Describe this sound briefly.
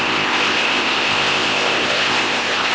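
R160A subway train with Alstom ONIX propulsion pulling out along an elevated steel structure.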